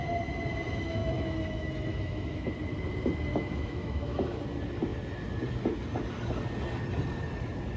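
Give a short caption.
Electric multiple-unit train passing close and running on into the station. Its motor whine falls in pitch.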